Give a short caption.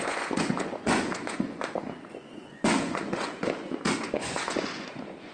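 Fireworks going off: loud, sharp bangs one after another at an irregular pace, sometimes several in quick succession.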